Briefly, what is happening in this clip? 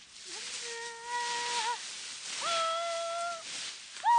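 Dry fallen leaves rustling and crackling in uneven bursts as they are scraped up by hand from the forest floor.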